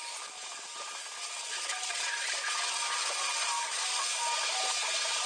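Electric arc welding on thick steel plate: a steady crackling hiss from the arc as a weld bead is run, one pass of a multi-pass fillet weld joining plate to flange. The arc starts right at the beginning and builds a little over the first couple of seconds.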